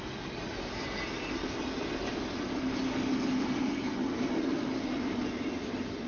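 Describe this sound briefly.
Freight train rolling past, with a continuous rumble and rattle of cars on the rails.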